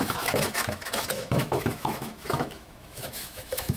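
Cardboard box flaps and packing handled by hand as a box is opened: a quick run of rustles, scrapes and knocks, busiest in the first two and a half seconds, then a few sparser ones.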